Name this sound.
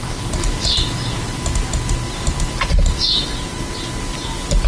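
computer mouse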